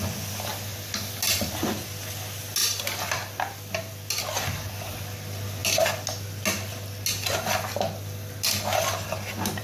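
Metal spatula scraping and knocking against the inside of a pressure cooker as beef pieces and ginger-garlic paste are stirred and fried in oil, with a light sizzle. The scrapes come irregularly, a few a second.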